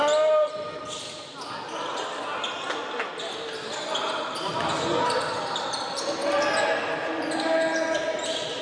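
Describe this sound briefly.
Basketball game in a gymnasium: the ball bouncing on the court amid many echoing crowd voices and shouts.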